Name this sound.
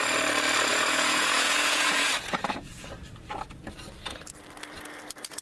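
jigsaw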